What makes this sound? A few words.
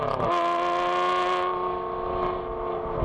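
car engine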